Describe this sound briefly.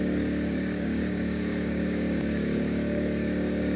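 Engine-driven mud pump running steadily, pumping water down the jetting pipe to drill the well shaft.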